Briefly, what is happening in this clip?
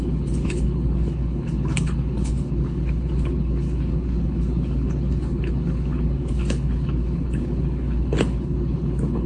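Close-up chewing and crunching of a romaine lettuce salad, with many sharp crisp crunches scattered through. A steady low hum of air conditioning runs underneath.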